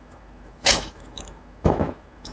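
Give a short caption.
Masking tape being pulled off the roll in short rasping rips.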